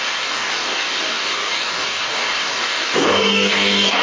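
Steady background hiss, then about three seconds in a car lift's electric motor and hydraulic pump start suddenly with a steady hum as the lift begins raising the car. Two sharp clicks follow about half a second apart.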